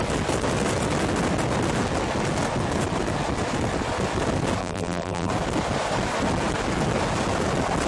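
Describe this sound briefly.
Steady running noise of a passenger train hauled by an SU45 diesel locomotive, heard from an open coach window, with heavy wind rushing over the microphone.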